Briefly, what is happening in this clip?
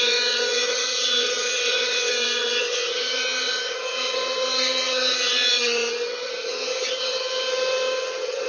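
Handheld electric planer motor starting up and whining up to speed while shaving a wooden strip.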